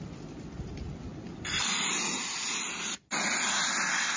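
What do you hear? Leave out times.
Harbor Freight Central Pneumatic gravity-fed blast gun spraying dry used coffee grounds: a low rumble.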